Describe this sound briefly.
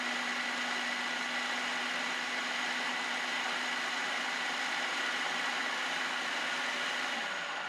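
Food processor motor running steadily at full speed, its blade puréeing sliced strawberries, sugar and citrus juice into a smooth cream.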